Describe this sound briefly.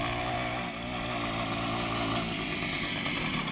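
Moped engine running steadily as the moped is ridden toward the camera.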